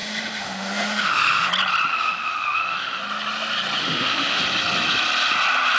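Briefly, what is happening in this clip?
Chevrolet Corvette C5's V8 revving under load while its rear tyres squeal continuously, spinning and smoking through donuts.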